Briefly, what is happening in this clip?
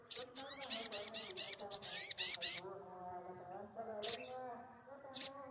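Sunbird singing.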